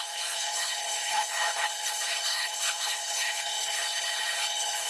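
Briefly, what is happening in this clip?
Wood lathe motor running with a steady whine while a hand-held turning chisel scrapes and cuts the spinning wooden spindle in short, uneven strokes.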